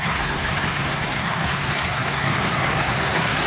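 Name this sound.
stream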